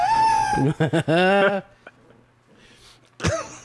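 A man's laughter: a long, high-pitched squeal, then a quick run of short laughs, ending about two seconds in.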